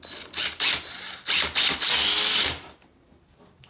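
Cordless drill with a thin bit drilling pilot holes into a cabinet door for a concealed hinge: a few short bursts of the motor, then a longer, louder run that stops just before three seconds in.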